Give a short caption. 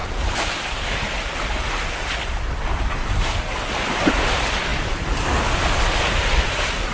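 Wind buffeting the microphone over the steady rush of water along a sailboat's hull under sail, with a heavy low rumble from the wind and no engine running.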